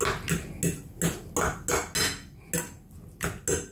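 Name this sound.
fork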